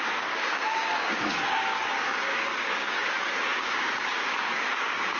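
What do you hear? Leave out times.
Audience applauding: sustained, steady clapping from a large crowd.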